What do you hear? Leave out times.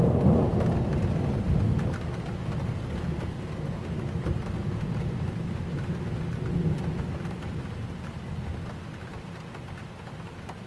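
Thunderstorm: steady rain hiss with rolling thunder.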